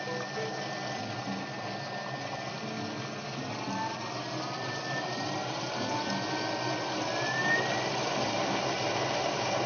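Thermomix TM6 food processor's motor and blade puréeing a hot sauce. Its steady whirr rises in pitch and grows louder in the second half as the speed is turned up step by step from 5 toward 8.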